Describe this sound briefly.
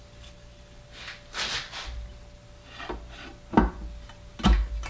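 Sharp clicks and knocks of a 2JZ engine's upper oil pan being seated on the block and handled by hand, about six in all.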